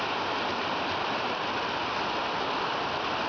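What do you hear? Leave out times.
Steady rush of water pouring into a concrete canal, an even splashing hiss with no let-up.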